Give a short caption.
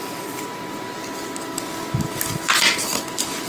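Sharp clicks and snaps as a metal Blu-ray steelbook case is handled and opened.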